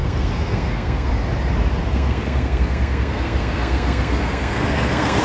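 Low, steady rumble of road traffic, with a vehicle passing and swelling louder near the end.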